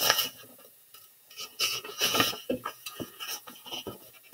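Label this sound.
book page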